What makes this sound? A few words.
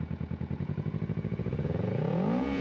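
motorcycle engine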